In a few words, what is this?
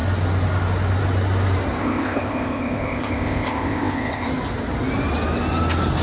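vehicle engine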